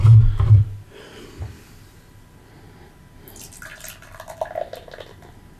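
A few low thumps from a beer can being handled close to the microphone in the first second, with a single knock shortly after. Later comes a faint, uneven trickle of beer being poured from the can into a glass.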